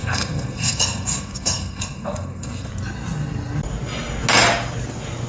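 Small clicks and clinks of tableware and food being handled at a table. About four and a half seconds in comes one loud, sharp knock that rings briefly.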